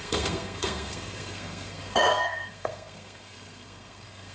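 Rice being tipped from a metal pot into a cooking pot of hot sauce, with sizzling beneath. Two light knocks in the first second, then one loud ringing metal clang about two seconds in as the pots strike each other, followed by a small knock.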